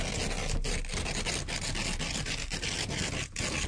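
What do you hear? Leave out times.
Velcro strips being pulled apart one after another: a continuous ripping with short breaks between pulls.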